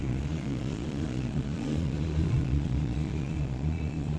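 Steady low background rumble with no distinct strokes or tones.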